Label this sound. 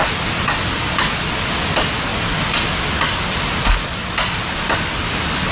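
forest ambience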